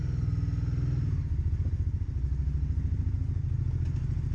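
Motorcycle engine idling close to the microphone with a steady, even low throb. A faint high whine sounds over it for about the first second.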